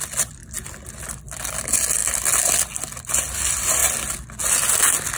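Tissue paper crinkling and rustling in uneven spurts as hands unwrap it from around a pen.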